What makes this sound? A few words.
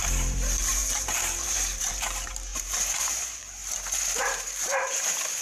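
hoe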